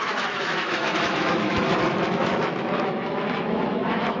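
Dassault Rafale fighter's twin Snecma M88 turbofan engines, a loud, steady jet engine noise as the aircraft flies overhead.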